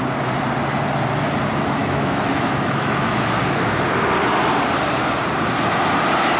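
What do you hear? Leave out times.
Boeing 747-400 airliner's jet engines on final approach, a loud steady rush of jet noise as it comes in to land.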